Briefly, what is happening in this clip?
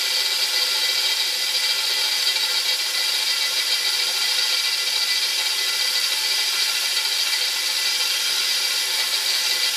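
A DeWalt cordless drill runs steadily, its bit cutting a motor-mount bolt hole through the metal frame plate of a mini bike, which is wet with lubricant. It makes a continuous even whine with a grinding edge.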